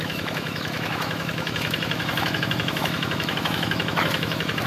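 Two-wheel hand tractor's single-cylinder diesel engine running steadily, with a fast, even clatter over its low hum.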